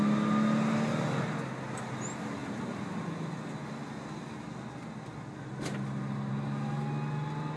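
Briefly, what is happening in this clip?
Subaru EZ30 3.0-litre flat-six engine in a VW Kombi, heard from inside the cab while driving.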